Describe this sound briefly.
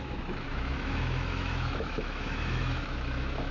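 Isuzu NPS truck's four-cylinder turbo-diesel engine running at low revs as the truck crawls over rocks, with a few knocks from the tyres and running gear on stone.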